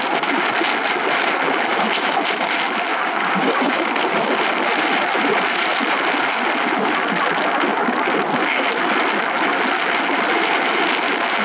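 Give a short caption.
Wind on the microphone of a camera riding on a moving bicycle, with road noise.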